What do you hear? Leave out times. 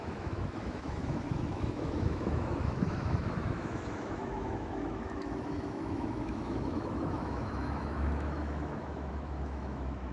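Road traffic: a motor vehicle's engine running steadily.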